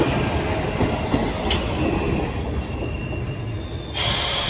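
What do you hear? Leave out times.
Two coupled DSB IC4 (Litra MG) diesel multiple units running through the station.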